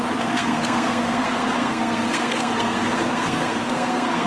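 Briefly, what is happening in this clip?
Engine of a rail-mounted tie-replacement machine running steadily under work, with a few short knocks scattered through.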